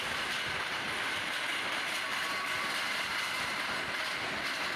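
Loud, steady mechanical din of an automated T8 LED tube silicone-dispensing production line running on a factory floor.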